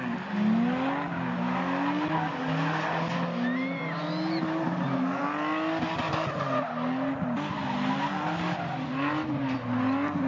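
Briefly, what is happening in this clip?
Cars' engines revving hard while spinning donuts, with tyres squealing and screeching on the asphalt.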